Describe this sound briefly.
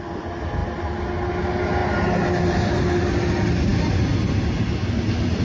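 A metronom double-deck regional train passing close on the near track.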